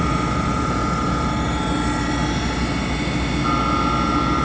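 Mitsui MSG-200 surface grinder running with its wheel spinning free: a steady hum with a high, steady whine over it.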